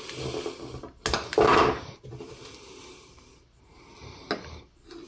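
Small wire strippers clicking and snipping as the end of a thin insulated wire is stripped, with a short breathy rush about a second in as the loudest sound.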